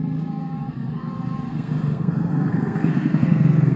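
Motorcycle engines of passing road traffic, one growing louder as it comes close in the second half.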